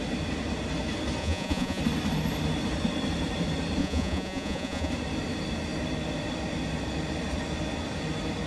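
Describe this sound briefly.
Container freight wagons rolling past on the main line: a steady rumble of wheels on rail with a steady high whine from the wheels.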